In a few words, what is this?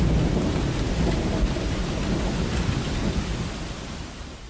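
rumble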